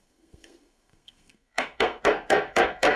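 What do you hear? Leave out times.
Mallet blows on a wood chisel.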